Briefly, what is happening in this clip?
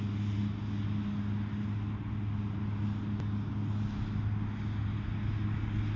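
Claas Dominator 218 Mega combine harvester running while harvesting rapeseed: engine and threshing machinery make a steady mechanical din.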